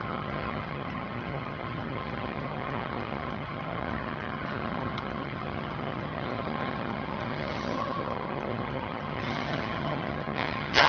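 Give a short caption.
Steady background noise of an indoor ice arena.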